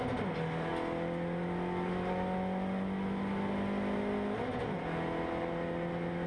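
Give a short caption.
Mazda 3 race car's engine heard from inside its caged cabin at racing speed, revving up through the gears with a short dip at each change, its pitch rising and falling.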